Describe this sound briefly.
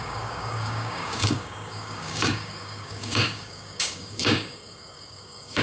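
Kitchen knife striking a thick round wooden chopping block as vegetables are sliced.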